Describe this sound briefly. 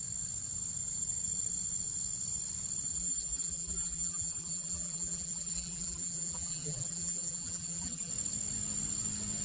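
Steady high-pitched drone of insects calling without a break, over a low steady rumble.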